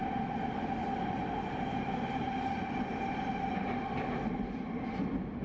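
Škoda Varsovia metro train running through the tunnel, heard from inside the passenger car: a steady rumble with a whine that fades out about four and a half seconds in as the train slows for the station.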